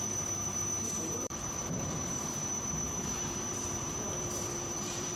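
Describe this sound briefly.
Horizontal valve test bench's motor and chain drive running, a steady high-pitched whine over a low hum.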